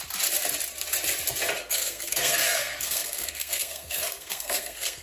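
Small objects clattering and rustling as they are handled, with many small clicks and a louder scraping rustle about two and a half seconds in.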